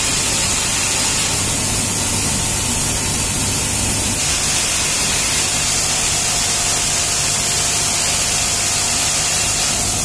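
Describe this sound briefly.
Optical sorting machine for bolts and screws running at about 270 pieces a minute, giving a steady hiss with a constant low hum underneath.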